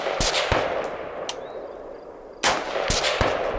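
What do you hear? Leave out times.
Bear Creek Arsenal AR-15 rifle fired from the bench in quick pairs.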